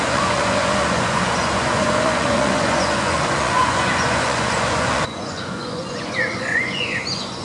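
Steady outdoor background noise, like distant city traffic, with faint bird calls above it. About four and a half seconds in, the sound cuts to a quieter background where small birds give a quick run of short chirps.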